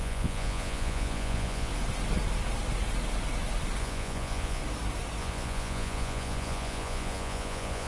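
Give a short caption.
Truck engine idling: a steady low rumble that does not change.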